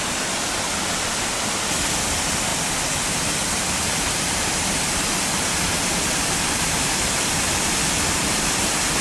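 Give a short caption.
Woodland waterfall pouring over rock into a plunge pool: a steady rush of falling water.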